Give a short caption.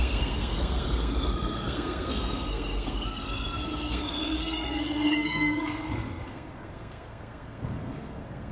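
A Bombardier R62A subway train pulling into a station: a steady rumble of steel wheels on rail with sharp clacks over rail joints, and high, wavering squeals as it brakes.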